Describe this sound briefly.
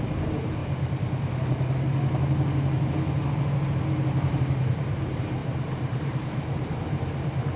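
Cummins ISL9 inline-six diesel engine of a NABI 40-SFW transit bus heard from on board, running steadily with a low hum. The level swells and eases a few times.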